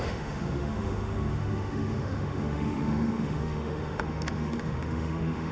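Street traffic: a motor vehicle's engine running, a low drone that shifts in pitch, with two short sharp clicks about three and a half seconds in.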